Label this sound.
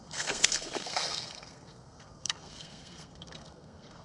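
fish splashing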